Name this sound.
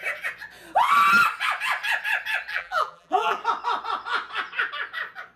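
laughter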